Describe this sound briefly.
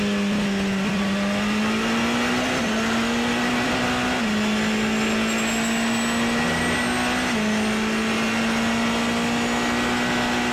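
Porsche 919 Hybrid's turbocharged V4 engine at racing speed, heard onboard.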